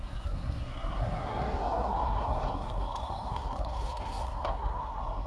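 Wind buffeting a bicycle-mounted camera's microphone along with road-bike tyre noise while riding, swelling a little about one and a half seconds in, with a few light clicks.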